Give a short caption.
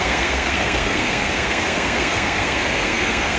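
Steady rush of river current.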